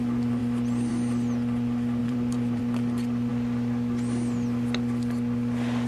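Steady low electrical hum, with a few faint clicks and scrapes of a screwdriver on steel as the bolt screw is worked out of a cap-and-ball revolver's frame.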